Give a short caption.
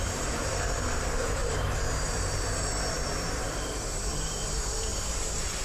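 Insects shrilling in a steady high drone.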